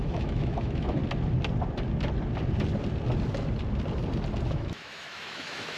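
Low rumble of a car in motion heard inside its cabin, with raindrops ticking on the windshield. About four and a half seconds in it cuts abruptly to steady light rain falling outdoors, with scattered drops pattering.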